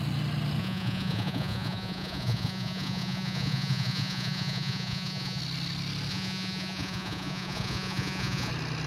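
Heavy military vehicle engine running steadily, its pitch rising slightly about five and a half seconds in and settling back down a second or so later.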